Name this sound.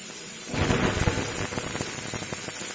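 frying food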